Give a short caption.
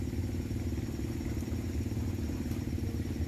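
A vehicle engine running steadily at low revs, with a dense, fast pulse.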